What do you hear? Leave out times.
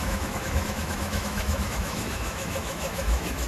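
Air-cooled Volkswagen Beetle flat-four engines running at low speed as the cars creep past in a line, a steady low rumble.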